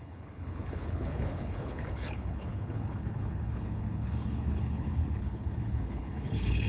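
Street traffic: motor vehicles running close by as a steady low rumble, which grows a little louder near the end.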